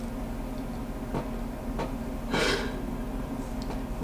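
Low steady room hum with a man's short, sharp breath about two and a half seconds in, and a few faint clicks.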